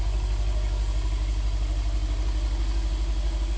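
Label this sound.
car engine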